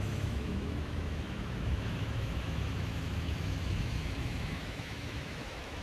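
Steady hiss of rain with traffic running on a wet road, over a low rumble.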